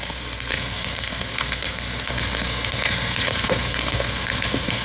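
Wood fire crackling in a stone fireplace: irregular small pops and snaps, several a second, with one louder snap a little past the middle.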